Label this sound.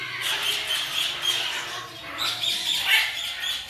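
birds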